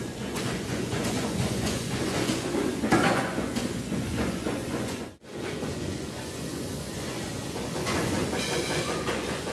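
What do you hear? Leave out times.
Metal-working noise in an auto-rickshaw factory, heard over several short cuts: hammering on metal over a steady hiss.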